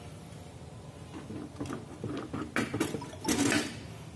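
Handling of a dial kitchen scale's plastic tray as it is set in place, with soft rustles, one sharp click a little under three seconds in, and a brief louder handling noise about half a second later.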